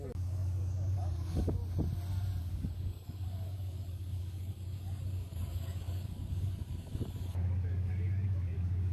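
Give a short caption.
A steady low engine hum with people talking in the background.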